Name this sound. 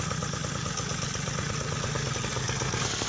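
mini dirt bike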